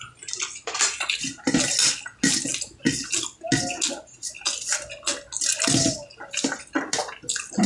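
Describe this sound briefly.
Close-up eating sounds: wet chewing and lip smacks of rice and potato curry, with fingers squishing and mixing rice on a stainless steel plate. Irregular short clicks throughout.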